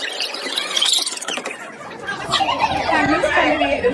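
Several people chattering, their words unclear, growing more prominent a little over halfway through.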